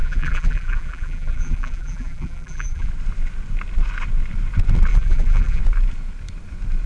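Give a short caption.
Mountain bike descending a bumpy dirt trail at speed: tyres rumbling over the ground, the frame and components rattling with frequent knocks, and a steady low rumble on the microphone.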